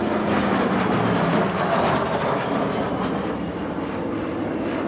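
MiG-15 jet fighter flying past overhead: a steady jet roar with a high whine that falls in pitch over the first second or two as it goes by.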